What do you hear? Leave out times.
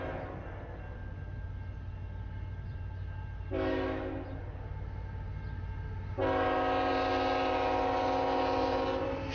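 CN diesel freight locomotive sounding its multi-chime air horn as it approaches: a series of long and short blasts.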